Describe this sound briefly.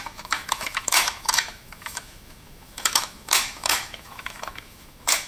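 Small toy vehicles with opening doors are handled and knocked together in a cardboard box. Scattered sharp clicks and clacks come at irregular intervals, with quieter rubbing and rustling between them.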